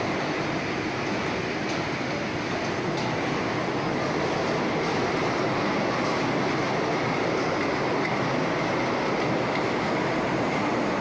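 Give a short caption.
Bottle unscrambler and conveyor line running: a steady, dense clatter of empty bottles jostling along the conveyor over machine noise, with a thin steady whine.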